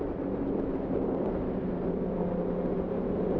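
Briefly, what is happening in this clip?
Suzuki GSX-R750 sport bike's inline-four engine running at a steady highway cruise, heard from the bike itself with wind rushing past.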